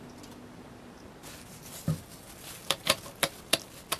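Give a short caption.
Small steel bolts, nuts and washers clinking as gloved hands handle them and drop them into a small container.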